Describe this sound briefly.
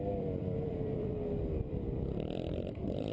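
Motocross bike engine at race pace, heard from on the bike, its revs rising and falling over and over as the rider works the throttle and gears around the track.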